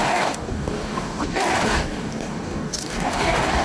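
Baitcasting reel being cranked to retrieve a lure, a zipping whir in three short spells, with one light click about halfway through.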